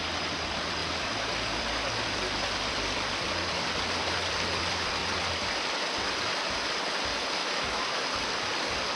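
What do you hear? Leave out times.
Water of a shallow rocky stream running over stones: a steady, even rush.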